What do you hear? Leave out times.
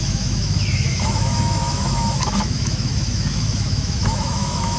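Steady low, evenly pulsing engine rumble.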